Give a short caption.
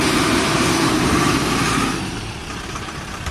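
Minibus engine revving unevenly as the bus is driven off soft, wet grass where it was stuck.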